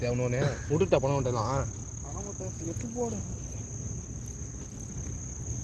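Steady, high-pitched chirring of night insects, with voices talking over it in the first two seconds and briefly again around the third second.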